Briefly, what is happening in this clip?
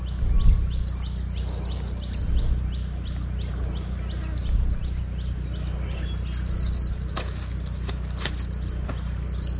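Insects calling from the riverside vegetation: a steady high-pitched drone with a fast pulsing chirp under it. A few dull low thumps break in now and then.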